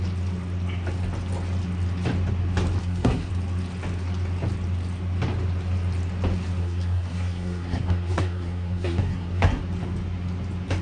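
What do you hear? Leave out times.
Wet squelching and clicking of a bare hand kneading raw duck pieces with onion, spices and oil in a pan, in irregular strokes, over a steady low hum.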